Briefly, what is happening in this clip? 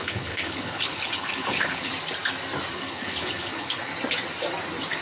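Water running from a tap, a steady splashing hiss with many small drips and spatters. It starts suddenly.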